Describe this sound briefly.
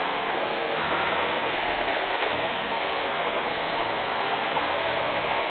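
River water rushing steadily over gravel shallows: an even, unbroken hiss.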